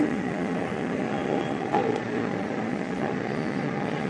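Steady, muffled low rumble of an airport terminal interior, with jet aircraft noise coming through the glass. A brief low tone sounds at the very start, the loudest moment.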